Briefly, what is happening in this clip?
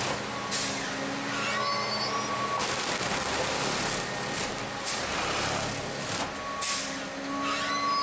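S7 PLS 16 4.0-S track tamping machine at work.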